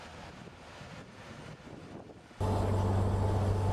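Machine noise from a Snorkel A62JRT articulated boom lift. For the first two and a half seconds there is a quiet, even rushing sound as it drives over rough ground. Then a loud, steady low hum of its four-cylinder turbocharged Kubota engine starts suddenly.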